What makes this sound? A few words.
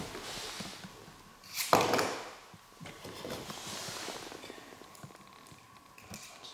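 toy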